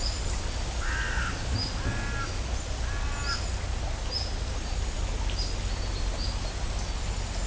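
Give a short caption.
Small birds chirping over and over against a steady hush of gently flowing creek water.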